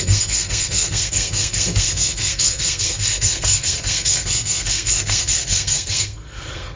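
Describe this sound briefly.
220-grit sandpaper on a hand sanding block rubbed back and forth in quick, even strokes across the top of a powder-coated aluminium snowmobile cylinder head, flattening it back to a fine finish.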